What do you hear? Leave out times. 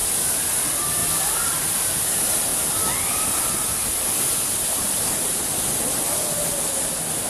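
Indoor fountain's water jets spraying and splashing back into the pool, a steady rushing hiss.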